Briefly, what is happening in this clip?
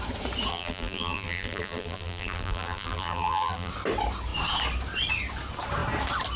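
Poultry calling and clucking in short calls around a feeding basin, with many small clicks of bills pecking at feed in a plastic tray.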